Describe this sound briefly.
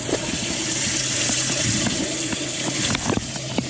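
Water pouring and splashing in a bass boat's livewell, with a steady low hum from the livewell pump and scattered splashes and knocks.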